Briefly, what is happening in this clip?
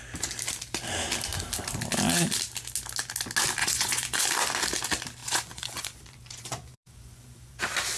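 Foil wrapper of a football trading-card pack being torn open and crinkled in the hands.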